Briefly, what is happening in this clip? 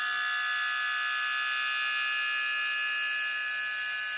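Profile grinding machine's wheel grinding the tip of a moulding profile cutter under coolant jets.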